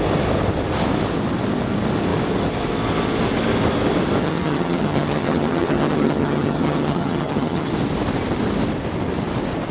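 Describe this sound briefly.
Honda ATC three-wheeler engine pulling away and accelerating.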